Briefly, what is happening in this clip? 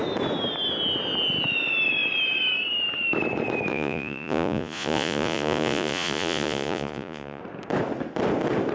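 A Ghettoblaster consumer fireworks combination cake firing: a rapid, nearly unbroken string of shots launching and bursting.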